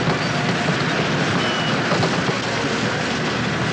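Gravel pouring down a steel conveyor chute, a steady rushing and rattling over a machinery rumble.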